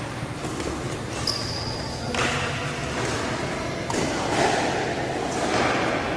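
Badminton rally: sharp racket strikes on the shuttlecock and footfalls on the court, with a short high shoe squeak about one and a half seconds in. Voices murmur in the background.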